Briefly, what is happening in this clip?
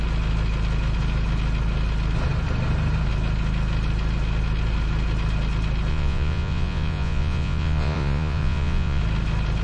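Boat engine running steadily at low revs, a constant deep hum that hardly changes.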